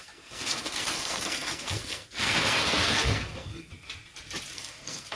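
A large stretched canvas on a wooden frame being pulled out of a crowded storage rack: scraping and rustling with a few knocks, loudest for about a second near the middle.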